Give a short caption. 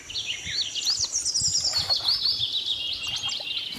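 Small birds chirping, with many quick, high, overlapping calls and short falling trills.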